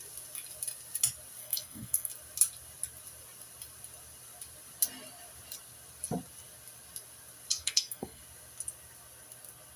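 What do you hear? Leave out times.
Bacon sizzling in a frying pan, with a wooden spatula scraping and tapping the pan as the strips are turned and lifted out.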